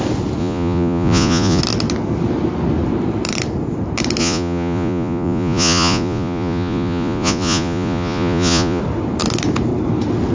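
Ratchet head of a KD torque wrench clicking as its square drive is turned by hand, in several short bursts: some a single click or two, others a quick run of clicks.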